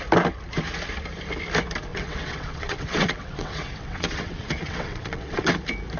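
A large stainless steel bowl of small raw crabs being tossed and stirred by hand, the shells clattering and rustling in irregular bursts over a steady low rumble.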